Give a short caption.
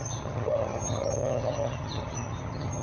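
Aviary birds calling.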